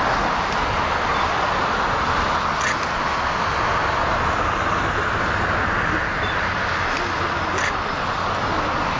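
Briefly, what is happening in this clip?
Jet engine noise from a Boeing 777-300ER's GE90 turbofans at low taxi power: a steady, even roar with no change in pitch.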